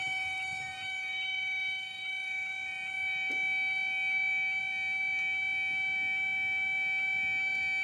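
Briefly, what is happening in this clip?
Railway level crossing audible warning alarm sounding, a steady high tone with a rapid repeating warble over it; the crossing's alarm is described as faulty.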